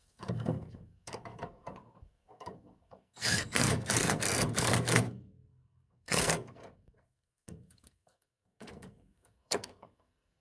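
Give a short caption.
Scattered metal clunks and knocks as truck mirror-mount hardware is handled and fitted by hand.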